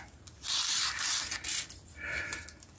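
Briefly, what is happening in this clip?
Thin clear plastic bag crinkling and rustling in several short bursts as a printed decal sheet is worked out of it by hand.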